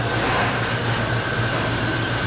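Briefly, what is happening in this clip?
Steady machine hum and even rushing noise of a commercial kitchen, with a thin steady high tone running through it and a few faint clicks.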